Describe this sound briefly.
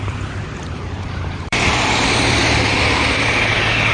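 Road traffic going by on a busy street, a steady rumble of passing cars.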